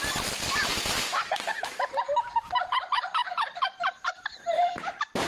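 A ground firework sprays sparks with a hissing crackle that stops about a second in. Then comes a run of short, high-pitched rising chirps, about four a second, and a single sharp crack near the end.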